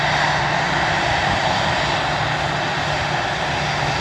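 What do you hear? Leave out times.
Boeing 737-800's CFM56-7B jet engines running at taxi power as the airliner rolls past: a steady whine over a rushing hiss.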